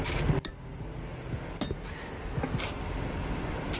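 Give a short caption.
Spike maul hand-driving a steel railroad spike into a wooden tie.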